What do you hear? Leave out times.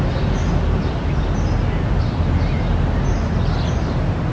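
Small birds chirping in short, scattered calls over a steady background rumble and hiss.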